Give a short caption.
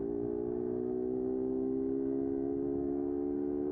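Honda CG Start 160's single-cylinder four-stroke engine, run without its air filter, holding a steady note at cruising speed and rising slightly in pitch as it gently gains revs.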